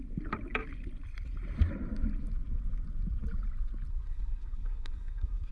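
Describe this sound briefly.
Water rushing and rumbling around a submerged camera.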